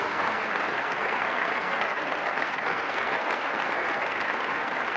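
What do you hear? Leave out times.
Large crowd cheering and applauding in one steady, unbroken wash of noise.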